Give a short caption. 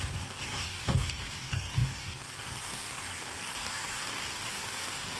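Vegetables sizzling in a hot pan as they are stir-fried with chopsticks.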